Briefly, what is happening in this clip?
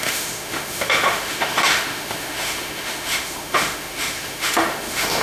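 Clear plastic canisters of a BRS dual reactor being handled and screwed onto their mounting bracket: an irregular run of hard plastic knocks and clicks.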